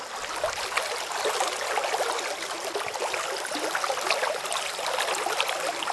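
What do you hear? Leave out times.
Stream water running into a small rocky pool: a steady trickling rush with fine crackle, all in the upper range with no low rumble.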